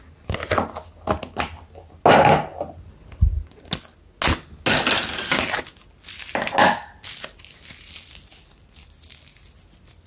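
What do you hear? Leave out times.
Soft, fluffy slime being stretched and pulled apart by hand, giving irregular sticky tearing and crackling, with short sharp clicks in between.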